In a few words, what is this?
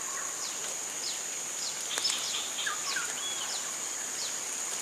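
insects and birds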